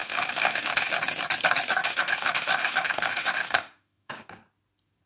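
Wire balloon whisk beating liquid chocolate pudding mix in a plastic bowl: a fast, even clatter of the wires against the bowl. It stops about three and a half seconds in, followed by two short scrapes.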